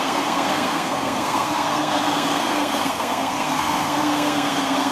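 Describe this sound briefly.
Odakyu Romancecar limited express electric train passing through the station without stopping.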